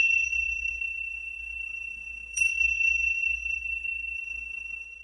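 A high-pitched bell struck twice, about three seconds apart, each strike ringing on and slowly fading, over a faint low hum.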